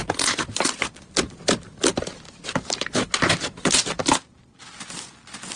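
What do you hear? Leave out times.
Slime being squeezed, pressed and kneaded by hand: a dense run of sticky, wet clicks and pops.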